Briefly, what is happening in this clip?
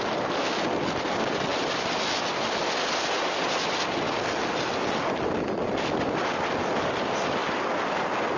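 Steady wind rushing across the microphone and open ground, a continuous, unbroken noise with no let-up.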